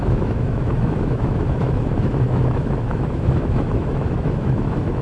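Motorcycle engine running at a steady cruise, with a constant low hum under wind and road noise.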